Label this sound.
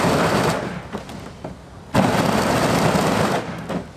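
chainsaw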